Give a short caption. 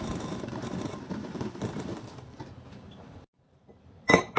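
A glass apothecary-jar lid clinks as it is lifted off and handled.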